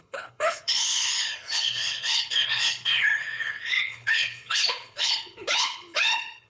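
Sulphur-crested cockatoo screeching: a few short squawks, then a long harsh screech, then a run of short rising-and-falling squawks about two a second near the end.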